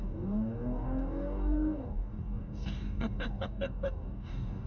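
2020 Porsche Macan Turbo's 2.9-litre twin-turbo V6 under hard acceleration, heard from inside the cabin: the engine note rises for about two seconds, then drops and runs on steadily. Over the engine a short laugh follows, about three seconds in.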